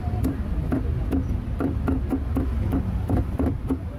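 Heavy cleaver chopping meat on a wooden chopping block: a run of about a dozen sharp chops, about three a second, each with a dull wooden thud.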